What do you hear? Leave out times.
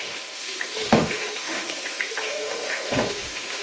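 Food sizzling steadily in a frying pan over a gas flame, with a few sharp knocks of a utensil against the pan.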